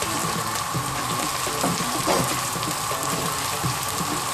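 Onion, chili and palm-oil sauce sizzling and crackling steadily in a non-stick frying pan as the onions caramelize, stirred with a wooden spoon.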